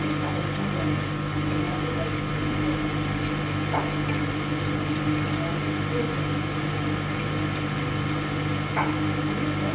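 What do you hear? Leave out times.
Refrigerator running: a steady hum made of several fixed tones.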